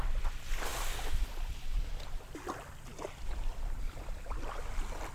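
Wind rumbling steadily on the microphone, with small waves lapping at the water's edge in short splashes every second or so.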